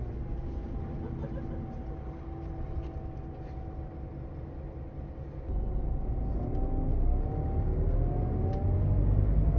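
Scania Citywide Interurban bus diesel engine. It runs steadily with its tone sinking slightly for about six seconds, then pulls harder with a sudden jump in level, and its pitch climbs as the bus accelerates.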